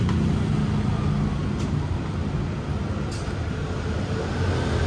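Steady road traffic noise from passing vehicles, with a few faint clicks.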